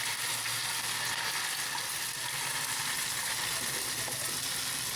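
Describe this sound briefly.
A freshly added batch of udon noodles deep-frying in shallow oil in a small saucepan, sizzling steadily while wooden chopsticks stir them.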